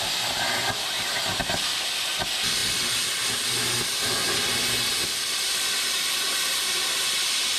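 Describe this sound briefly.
Plasma cutter cutting through a rusty steel exhaust pipe tip.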